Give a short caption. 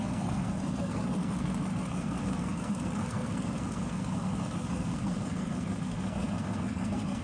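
Twin-turbocharged drag car engine idling steadily while being warmed up, the car up on stands.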